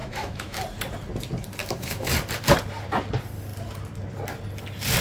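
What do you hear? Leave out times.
Scattered light knocks, taps and rustles of onion being peeled and handled over glass bowls and a plate.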